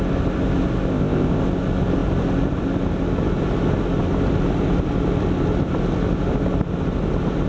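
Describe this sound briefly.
Engine of a side-by-side off-road vehicle running steadily under way on a dirt and gravel trail, a constant drone with a steady low hum, mixed with tyre and wind noise.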